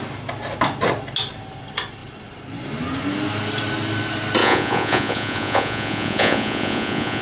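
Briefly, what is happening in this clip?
Steel wrenches clinking on the carburetor hold-down nuts and against each other as the carburetor is snugged down onto a Ford inline six, in scattered sharp metallic clicks. A steady machine hum runs underneath.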